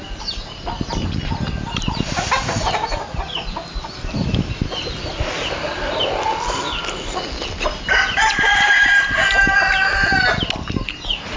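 A rooster crows once, a single long call of about two and a half seconds starting roughly two-thirds of the way through. Close, wet chewing and lip-smacking from someone eating by hand runs throughout.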